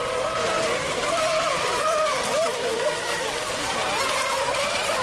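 Electric racing model boats running flat out, a high whine from their motors and propellers that wavers up and down in pitch as they turn and pass, over a steady hiss of spray.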